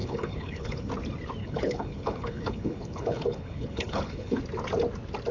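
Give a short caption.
Water lapping and trickling against a small boat's hull in small, irregular slaps, over a faint steady hum.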